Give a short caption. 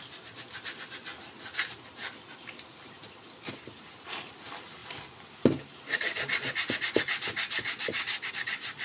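Sandpaper rubbed back and forth by hand over the wood of a forest red gum didgeridoo.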